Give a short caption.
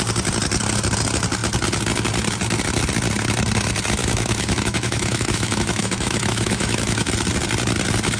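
Top Fuel dragster's supercharged nitromethane-burning V8 idling steadily and loudly, with a rapid, even firing pulse.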